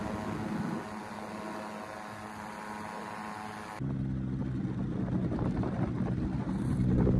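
Off-road SUV engine running steadily. About three and a half seconds in, the sound switches abruptly to a louder, lower-pitched engine working hard, building to its loudest near the end.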